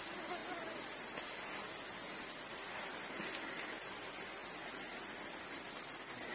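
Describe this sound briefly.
A faint, steady, high-pitched chorus of grasshoppers chirring in meadow grass.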